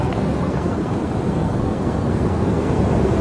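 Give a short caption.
Small ocean waves breaking and washing up a sandy beach: a continuous rush of surf that swells and eases.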